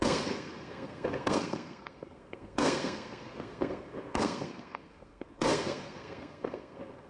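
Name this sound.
fireworks cake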